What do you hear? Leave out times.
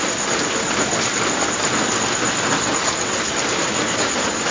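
Steady high-pitched trill of an insect over faint hiss.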